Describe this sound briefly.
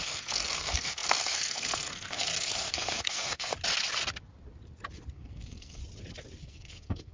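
A cloth rubbing over grey PVC drain fittings, wiping them clean with PVC cleaner before gluing.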